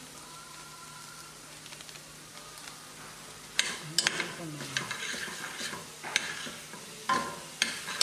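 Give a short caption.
A metal spoon stirs a milk-and-brown-sugar laddoo mixture cooking in a steel pot, over a steady sizzle.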